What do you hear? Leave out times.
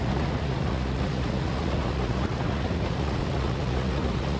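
Suzuki M109R's 1783 cc V-twin engine running at a steady cruise, with wind rushing over the microphone.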